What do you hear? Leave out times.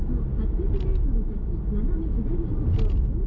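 Car cabin driving noise.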